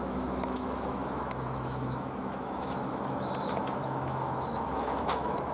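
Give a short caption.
Pigeons fluttering and flapping their wings inside a wire carrier cage as a hand reaches in to catch one, with a few sharp clicks. Repeated high bird chirps run throughout.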